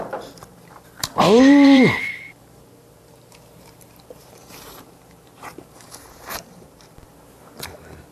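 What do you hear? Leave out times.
A man chewing and biting red snow crab close to the microphone: soft mouth noises and scattered small clicks.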